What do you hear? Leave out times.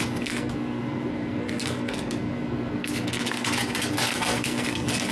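A cardboard snack box and a wrapped snack bar being opened by hand: irregular crinkling, rustling and sharp clicks of packaging, in several busy spells.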